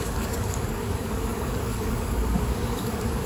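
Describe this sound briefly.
A swarm of honeybees buzzing steadily around a nuc box as they are shaken out of a cooler.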